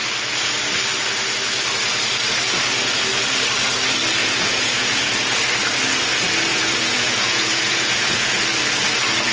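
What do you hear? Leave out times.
Whole fish frying in hot oil in a skillet, a steady sizzle.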